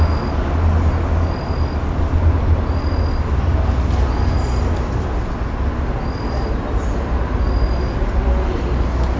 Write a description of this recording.
Gravação realizada por acadêmicos da FURB para um projeto realizado através do PIBID em uma manhã de reuniões na Escola Básica Júlia Lopes de Almeida